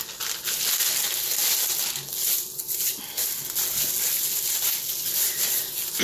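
Clear plastic packaging crinkling and rustling in irregular fits and starts as it is handled and opened around a makeup palette.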